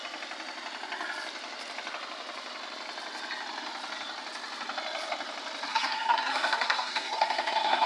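Engine of a walk-behind power tiller running with a rapid knocking beat as it ploughs a flooded paddy field, faint at first and growing louder about two-thirds of the way through.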